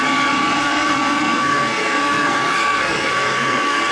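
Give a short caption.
Hand-held hair dryer running steadily to speed the drying of acrylic paint and spray glue, a constant whine over the rush of air.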